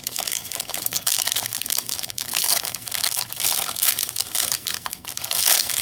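Foil wrapper of a Pokémon Sword and Shield Brilliant Stars booster pack crinkling and tearing as it is ripped open by hand, a dense irregular crackle.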